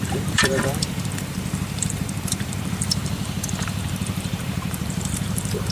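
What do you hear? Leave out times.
Two sharp knocks on a wooden boat as a cast net is gathered.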